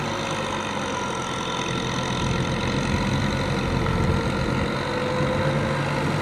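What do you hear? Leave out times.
Kubota farm tractor's diesel engine running steadily under load as its rear rotary tiller churns a flooded rice paddy, with a wavering whine over the engine note.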